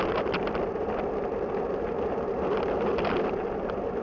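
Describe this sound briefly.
Steady rush of wind and tyre-on-asphalt noise picked up by a road bike's onboard camera while riding, with small scattered knocks from bumps in the road.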